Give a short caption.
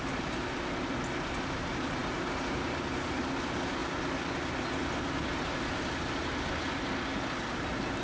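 Piper PA-46-350P Malibu Mirage's single piston engine and propeller droning steadily as it lands and rolls out.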